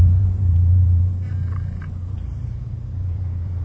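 A low rumble, loudest for about the first second and then easing to a quieter steady hum, with a few faint clicks around one and a half to two seconds in.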